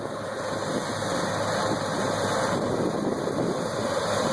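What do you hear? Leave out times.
New Holland CR9070 Hillside combine running steadily while harvesting dry peas: a continuous machine noise with a steady hum.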